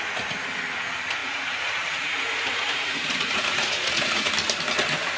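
Model electric train running along the track: a steady whirr of its motor and wheels on the rails, with faint light clicks.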